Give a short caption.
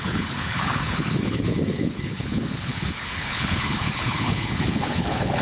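Royal New Zealand Air Force Boeing 757's two Rolls-Royce RB211 turbofans: a steady high whine at low power as it lines up.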